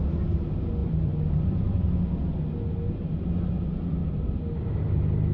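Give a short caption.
Mercedes-Benz Citaro O530 LE bus's 12-litre OM457hLA six-cylinder diesel heard from inside the cabin while driving.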